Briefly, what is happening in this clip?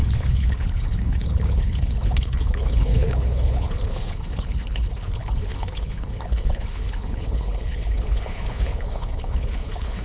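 Water running and pouring steadily.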